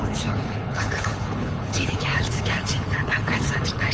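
Hushed, whispered talk close to the phone's microphone, with a low steady hum of the room beneath.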